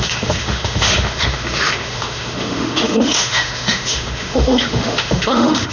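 Two Rat Terrier puppies play-fighting: short growls and whimpers, mostly in the second half, over scuffling on bedding.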